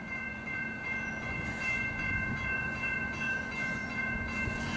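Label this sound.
crossing bell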